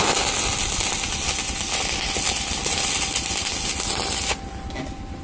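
Stick-welding arc struck with a coated electrode, crackling steadily for about four seconds as a hex nut is welded to a steel plate, then stopping abruptly when the arc is broken.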